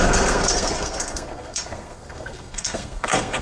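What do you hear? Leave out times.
John Deere 2032R compact tractor's three-cylinder diesel engine running at a steady speed while its front loader raises a heavy roll of wire.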